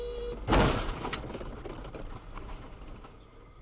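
A car horn sounds briefly, then, under a second in, the loud bang of a car collision, followed by a smaller knock and a fading rumble.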